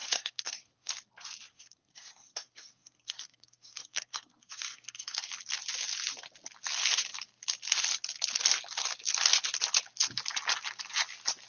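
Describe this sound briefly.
Small plastic bags of diamond painting drills crinkling as they are gathered, stacked and pushed back into their clear plastic packet, in irregular bursts with short pauses.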